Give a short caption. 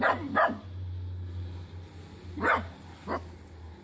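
Miniature dachshund barking: about a dozen single sharp barks at irregular gaps, some in quick pairs.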